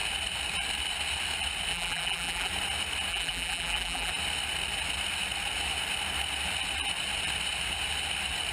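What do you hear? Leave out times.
Single-engine light plane climbing out just after takeoff: its piston engine running steadily under power, mixed with loud wind rushing over the outside-mounted camera.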